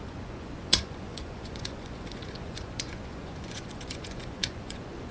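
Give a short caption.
Spatula stirring and folding thick chocolate oatmeal batter in a glass mixing bowl: irregular scraping.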